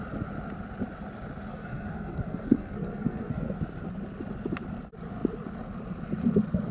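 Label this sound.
water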